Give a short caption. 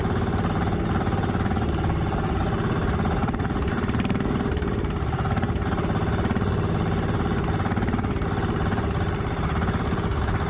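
Outrigger boat's engine running steadily under way.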